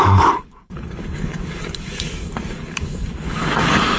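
A short breathy exhale, then after a brief dropout, faint rustling of a nylon sleeping bag with a few small clicks, growing louder near the end as the sleeper stirs.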